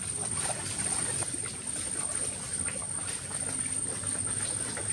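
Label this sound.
ambient noise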